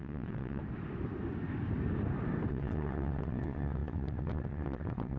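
Alaska Airlines Boeing 737 jet engines at takeoff power during the takeoff roll and rotation: a steady heavy low rumble with a faint high whine over it.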